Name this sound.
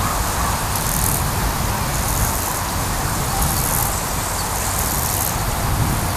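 insects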